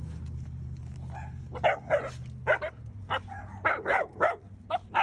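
Belgian Malinois dogs barking in play, about a dozen short sharp barks and yips in quick succession starting about a second in.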